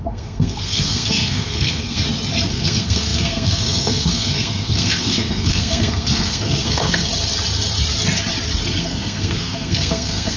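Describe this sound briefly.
Kitchen tap running into a stainless steel sink while it is scrubbed with a sponge.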